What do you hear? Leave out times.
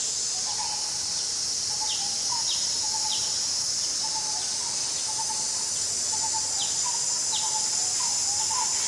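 Steady high-pitched drone of an insect chorus.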